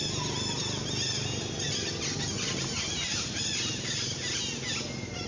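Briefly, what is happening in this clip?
Infant long-tailed macaque giving a rapid series of short, high-pitched squeals, over a steady low background rumble.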